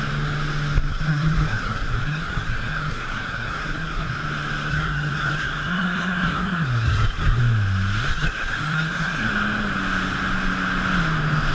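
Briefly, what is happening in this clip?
Sea-Doo RXP-X 260 jet ski's supercharged Rotax 1503 three-cylinder engine running at speed, its pitch rising and falling with the throttle, over a steady rush of water spray and wind.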